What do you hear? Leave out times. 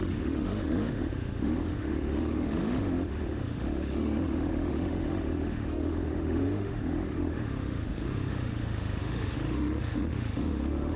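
2019 KTM 450 XC dirt bike's single-cylinder four-stroke engine running continuously under varying throttle as the bike is ridden over rocky trail, heard from the rider's helmet.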